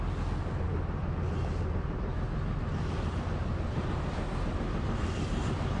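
Fishing boat's engine running steadily with a low hum, under a constant rush of wind and water.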